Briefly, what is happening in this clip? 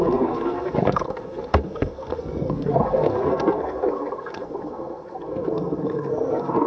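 Scuba regulator exhaust heard underwater.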